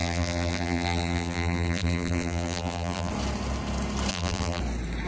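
Compact tractor running with a rear rotary brush cutter engaged while cutting a trail through brush. It makes a steady engine drone with a fast low throb that smooths into an even hum near the end.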